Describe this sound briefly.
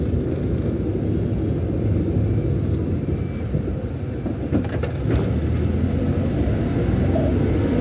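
Steady low rumble of a car on the move, heard from inside the cabin: engine and tyre noise.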